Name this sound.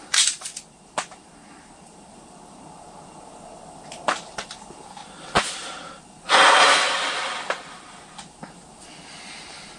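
fishing reel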